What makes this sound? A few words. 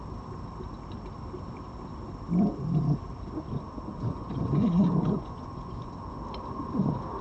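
fox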